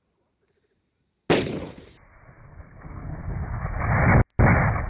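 Plastic PET bottle bursting from hydrogen gas pressure built up by aluminium foil reacting with hydrochloric acid: a sudden loud bang about one and a half seconds in, followed by loud rushing noise that swells again later.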